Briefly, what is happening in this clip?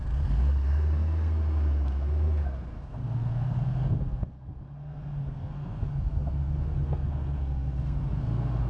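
Jeep engines running at low revs as the Jeeps crawl over rocks, a deep rumble that rises and falls in steps, with scattered knocks.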